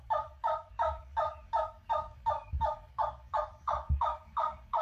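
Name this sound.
turkey call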